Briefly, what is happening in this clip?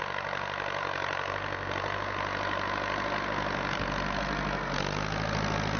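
Ford 6600 tractor's three-cylinder diesel engine running steadily under load as it pulls a disc plough through the soil.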